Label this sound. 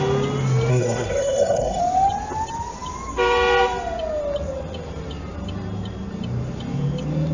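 fire engine siren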